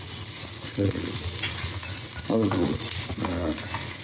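Whole spices, peppercorns, cumin, toor dal, coriander seeds, garlic and curry leaves, sizzling steadily in hot ghee in a small pan while a wooden spatula stirs them.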